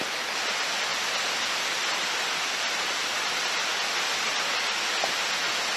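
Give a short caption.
Waterfall water pouring down a cliff and crashing on rocks, a loud, steady rush.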